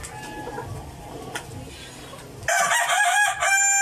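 A rooster crowing: one loud crow of about two seconds, starting nearly three seconds in, over faint background noise.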